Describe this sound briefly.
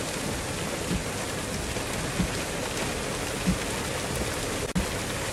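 Heavy rain falling in a steady hiss.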